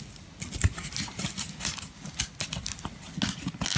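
Paper envelope being handled and opened by hand: irregular rustling, scratching and small clicks, with a louder crackle near the end.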